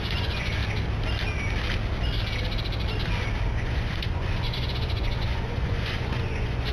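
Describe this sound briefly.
Birds calling in woodland.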